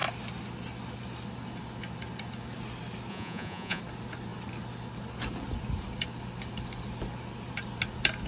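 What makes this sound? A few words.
screwdriver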